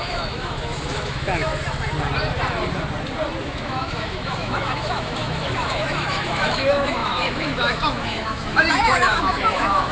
Many old people are lining up to collect rice, Traffic Sound, Temple in the square